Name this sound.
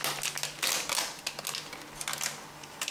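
foil wrapper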